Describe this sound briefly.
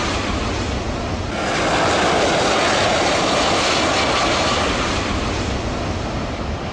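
Jet airliner engines passing close on landing approach.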